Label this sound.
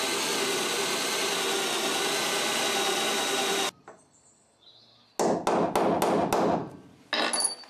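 cordless drill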